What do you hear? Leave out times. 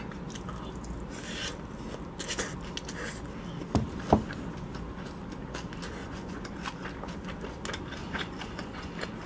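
Close-miked chewing of a mouthful of chive bibimbap and soybean-paste stew: a steady run of small wet mouth clicks.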